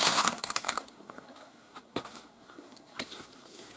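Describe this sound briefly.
Birch bark being pried and torn off birch logs with a hatchet.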